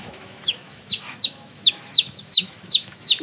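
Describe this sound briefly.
Domestic chicks peeping.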